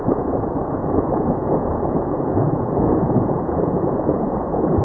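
Slowed-down audio from a phone's super slow-motion recording: a muffled, low rumbling noise with a few dull thuds, the stretched-out sound around a small homemade firecracker bursting a water-filled cooler jug.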